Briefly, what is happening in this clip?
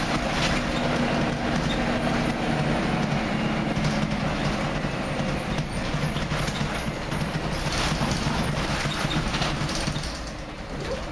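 Scania L113's rear-mounted 11-litre six-cylinder diesel and drivetrain, heard from inside the moving single-deck bus: the engine runs under load with its pitch slowly rising and falling over road and body rumble. The bus's gearbox has a slipping-gears fault.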